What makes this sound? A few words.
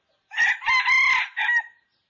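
rooster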